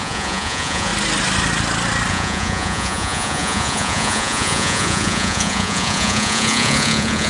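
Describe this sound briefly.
Street traffic: auto-rickshaw and car engines running as they drive past, a steady mix of engine hum and road noise.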